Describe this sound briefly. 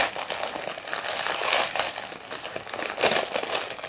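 Plastic wrapper of a card pack crinkling and tearing as it is worked open by hand, with several sharper, louder crackles along the way.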